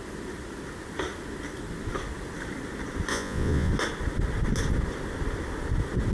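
About five sharp clicks or snaps, roughly a second apart, the loudest near the middle, over the low thumps and rustling of someone on foot moving through dry undergrowth.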